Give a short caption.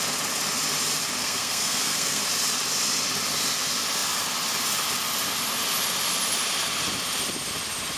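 BK 117 rescue helicopter's twin turbine engines and main rotor running on the pad and winding down toward shutdown after landing. A high whine falls in pitch.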